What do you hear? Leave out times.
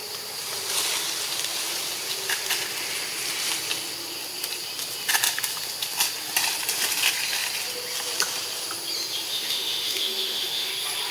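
Forest ambience with a steady high insect drone. A few short crackles and clicks like twigs and dry leaves stirring sound over it.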